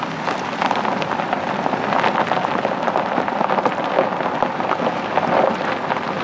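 Vehicle tyres rolling over a gravel road: a steady crunching with many small pops and crackles of stones under the tread.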